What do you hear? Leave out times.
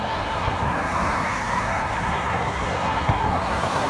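Road traffic: cars passing one after another, each swelling and fading.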